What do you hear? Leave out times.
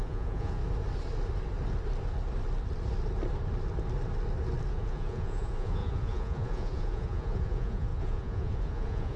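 A steady rush of wind and road noise on a GoPro Hero 9's microphone, out-front mounted on a road bike that is riding along.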